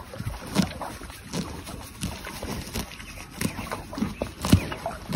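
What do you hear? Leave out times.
Yearling colt grazing close by.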